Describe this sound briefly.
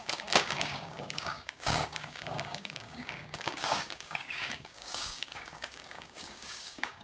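A small dog ripping open a paper-wrapped present with its mouth and paws: paper tearing and crinkling in quick irregular bursts.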